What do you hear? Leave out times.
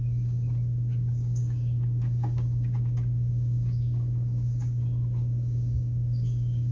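Small birds chirping over and over, short high calls that fall in pitch, over a loud steady low hum.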